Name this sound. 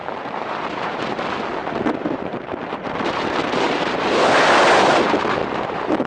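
wind noise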